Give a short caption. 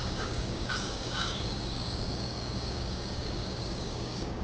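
Surgical suction tip hissing steadily as it draws fluid from the mouth.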